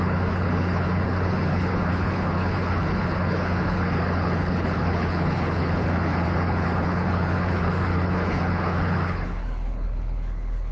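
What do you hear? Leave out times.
John Deere 3650 tractor's six-cylinder diesel engine running steadily as it drives along a wet road, with a loud hiss of tyres and spray on the wet surface.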